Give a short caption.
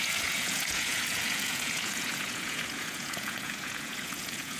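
Deer tenderloin sizzling in butter in a small frying pan on a backpacking canister stove. The sizzle grows gradually quieter, with a few light clicks of utensils against the pan.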